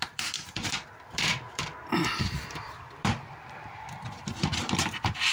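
Plastic DVD cases being handled: an irregular string of sharp clicks and knocks with rustling between them.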